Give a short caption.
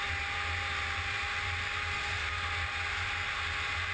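Yamaha SXR 700's three-cylinder two-stroke snowmobile engine running steadily at cruising speed, heard from the rider's helmet.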